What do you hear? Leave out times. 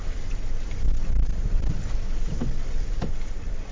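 A car driving slowly over snowy pavement, heard from inside the car: a steady low rumble of engine and tyres.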